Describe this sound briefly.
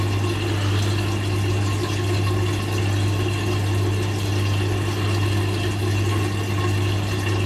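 Hoover DXOA69HC3B washing machine's drain pump running during its Clever Check self-test, a steady hum with water draining and trickling from the drum.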